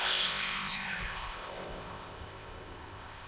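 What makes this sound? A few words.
paramotor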